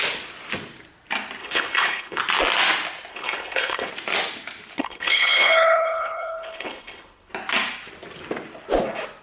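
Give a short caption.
Cardboard shipping boxes being cut open and handled: scraping and rustling of cardboard and packing tape, with two thuds as a box is set down on the table.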